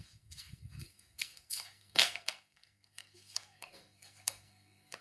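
Light clicks and taps of plastic toy railway track and its fittings being handled, the sharpest click a little over two seconds in, with a low rumble of the phone being handled near the start.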